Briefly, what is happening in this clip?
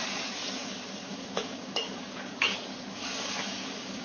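Eggplant and green beans frying in a steel wok, sizzling, as a long metal spatula stirs them and scrapes against the pan.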